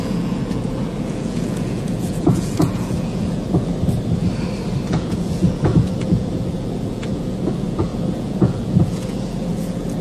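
Automatic car wash running: a steady low rumble and hum, with a scatter of short knocks and thumps between about two and nine seconds in.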